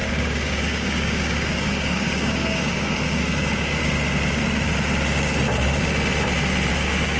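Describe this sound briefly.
John Deere 317 skid steer's four-cylinder turbo diesel engine running steadily.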